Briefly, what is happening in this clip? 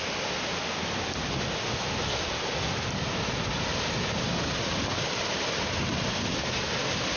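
Surf washing and breaking over a rocky shore, with wind buffeting the microphone in low rumbling gusts.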